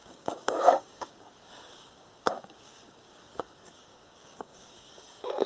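Handling noise on a tabletop: scattered light taps and clicks, with brief rustles about half a second in and again near the end.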